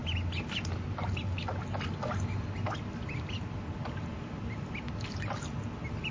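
Welsh Harlequin ducklings peeping in many short, high calls while paddling and splashing in shallow water in a plastic tub, over a low steady hum.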